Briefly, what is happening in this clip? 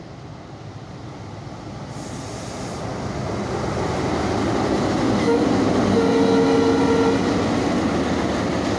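Twin WDM-3D diesel locomotives and their passenger train approaching and passing at speed.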